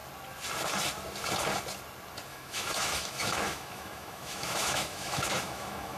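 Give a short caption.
A karateka's forceful breathing as he throws punches.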